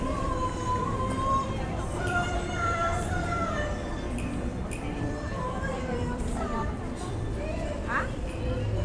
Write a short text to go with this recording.
equipment used: M-Audio MicroTrack II, Mid-Autumn Festival